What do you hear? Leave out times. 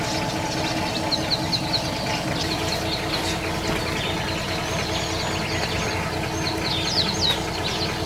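A steady low engine hum, such as a safari vehicle idling.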